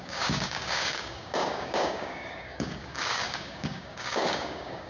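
Aerial fireworks shells launching and bursting: about seven sharp bangs at irregular intervals, with a hiss between them.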